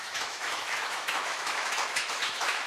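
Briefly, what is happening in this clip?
Audience applauding.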